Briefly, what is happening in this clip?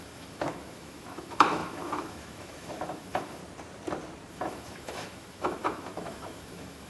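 Flat-blade screwdriver prying at a two-piece plastic push-pin retaining clip on a door trim panel: a run of irregular sharp plastic clicks and knocks.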